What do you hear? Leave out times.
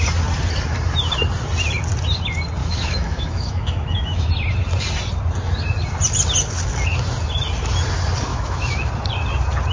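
Small songbirds chirping, with short high chirps scattered throughout, over a steady low rumble.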